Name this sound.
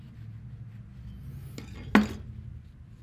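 dishes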